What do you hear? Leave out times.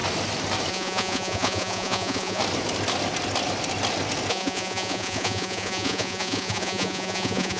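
Smithe Machine Co. envelope machine running at production speed: a steady, dense mechanical clatter of rapid clicks over a constant low hum.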